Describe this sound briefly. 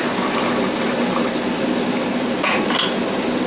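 Apple jelly bubbling at a steady boil in a stainless pot, with a few light clinks of glassware: a glass measuring cup knocking against the plastic funnel and jars as the hot jelly is poured.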